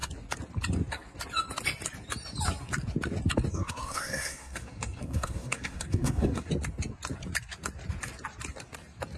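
Golden snub-nosed monkey eating a mandarin orange close to the microphone: rapid wet clicks and smacks of chewing, with low thumps.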